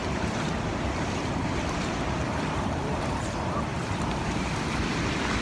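Ocean surf washing steadily onto a sandy beach, with wind buffeting the microphone.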